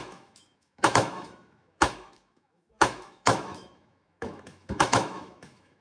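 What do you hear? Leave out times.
Pistol shots on a range firing line.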